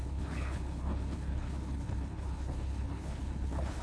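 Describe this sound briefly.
Interior of an electric commuter train standing at a platform: a steady low rumble from the train's running systems.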